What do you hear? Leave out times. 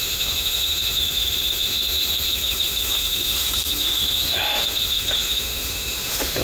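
Crickets trilling steadily in a fast, high-pitched pulsing chirp, faint, over a low rumble, with a few soft knocks and rustles.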